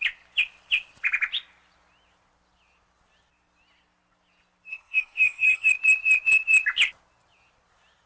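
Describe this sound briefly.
A bird singing.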